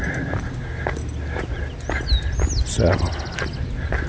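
Footsteps of a walker in running shoes on asphalt, about two steps a second, over low wind rumble on the microphone. A few short high chirps come in about halfway through.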